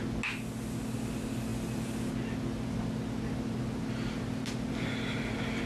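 Bloom Effects Tulip Dew Mist spray can sprayed at the face. A click comes about half a second in, then a faint fine hiss of mist for about two seconds that cuts off abruptly. A single sharp click follows near the end.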